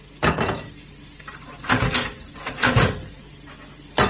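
Several sharp knocks and clatters of an oven door and a metal tray as toasted bagels are taken out of the oven.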